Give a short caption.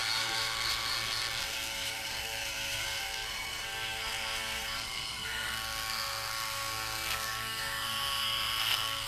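Electric hair clippers buzzing steadily as they cut short hair.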